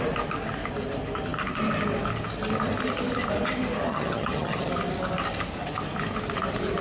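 A slide tapping and scraping in the wells of a plastic four-well mastitis test paddle as milk samples are stirred with surf solution. The result is a run of small, irregular clicks.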